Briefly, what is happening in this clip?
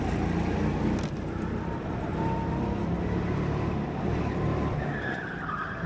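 Go-kart engine running hard, its pitch rising and falling as it speeds up and slows.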